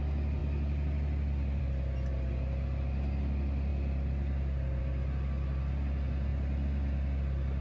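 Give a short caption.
Heavy diesel farm machinery running steadily, heard from inside the cabs: a John Deere S660 combine harvester and the tractor pulling the grain cart, while corn is augered out.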